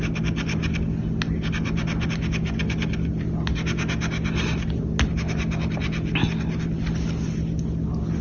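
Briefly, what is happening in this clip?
Metal bottle opener scraping the coating off a scratch-off lottery ticket in rapid, faint strokes.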